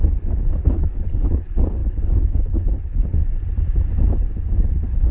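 Wind buffeting the microphone on a motorcycle at freeway speed: a loud, steady, rough rumble, with the bike's running and road noise underneath.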